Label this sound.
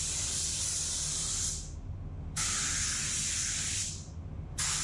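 spray gun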